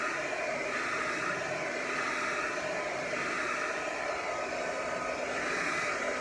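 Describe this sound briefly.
Handheld hair dryer running steadily, blowing over the hair of a lace-front wig, with a slight slow wavering in its sound.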